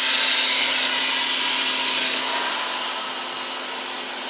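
Air hissing in through a Harvest Right freeze dryer's drain valve as it is opened to vent the vacuum chamber at the end of a finished cycle. The steady hiss starts suddenly and eases off a little after about three seconds, over a steady low hum.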